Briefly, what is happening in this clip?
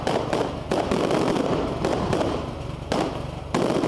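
Aerial fireworks display going off overhead: rapid, loud bangs and crackling bursts.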